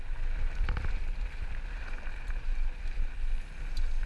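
Mountain bike running fast down a dirt singletrack: heavy wind rumble on the microphone over tyre noise and rattling from the bike, with a sharp knock about a second in.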